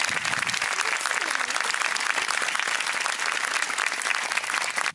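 Audience applauding: dense, steady clapping from a large crowd, with a few voices mixed in, that cuts off suddenly near the end.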